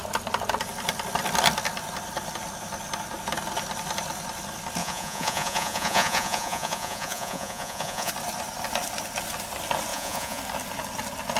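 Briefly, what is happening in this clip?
Electric meat grinder running steadily while grinding apples, its motor humming under load, with constant crackling as the apple is crushed through the auger and plate and a few sharper cracks.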